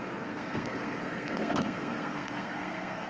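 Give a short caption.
Chevrolet Avalanche V8 engine idling steadily just after starting, heard as an even running hum.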